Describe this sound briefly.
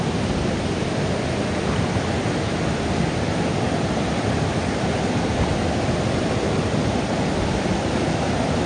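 Muddy river in flood rushing through rapids and over rocks: a steady, loud rush of fast water, swollen by storm rain.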